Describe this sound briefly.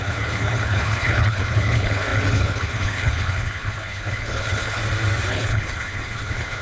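Rotax Junior kart's 125 cc single-cylinder two-stroke engine racing at full load, heard from on board, its pitch climbing as it revs out and dropping back again, over and over.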